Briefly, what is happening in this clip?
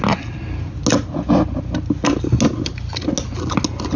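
Hard plastic clicking and knocking as a battery-powered toy train engine's plastic body shell is handled and fitted back onto its battery chassis, in a string of separate sharp clicks.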